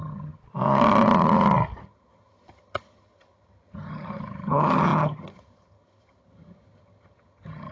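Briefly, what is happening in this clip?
A large animal's loud calls, coming in repeated groups: two or three short lower calls.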